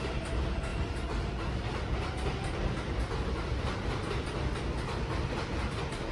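New York City Subway 7 train of R188 cars running through an elevated station without stopping: a steady rumble of wheels on the rails, with a quick, uneven stream of clicks as the wheels cross rail joints.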